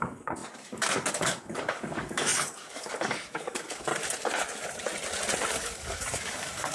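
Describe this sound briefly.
Firecrackers going off around the neighbourhood: an irregular string of sharp cracks and pops.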